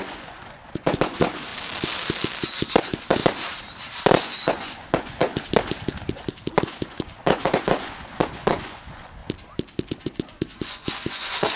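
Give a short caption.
Fireworks going off in quick succession: a dense string of sharp bangs from launches and bursts.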